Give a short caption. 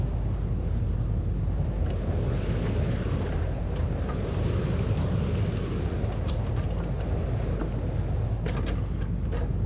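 Stream water pouring over a small concrete weir in a steady, loud rush.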